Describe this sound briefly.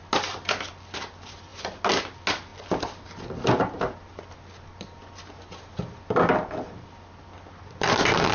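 A tarot deck being shuffled by hand.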